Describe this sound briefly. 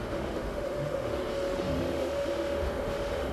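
Street traffic: motor vehicles passing, with their engines running in a continuous din.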